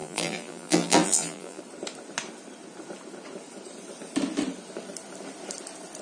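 Buckwheat grains pattering from a plastic colander into a stainless-steel saucepan, with clinks and knocks of a metal spoon and the colander against the pan. The loudest knocks come about half a second in and again about four seconds in.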